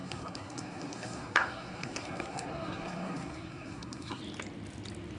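Hands rubbing a thick red spice paste into a raw whole chicken: soft, wet squishing and smacking of skin and flesh, with one sharper click about one and a half seconds in.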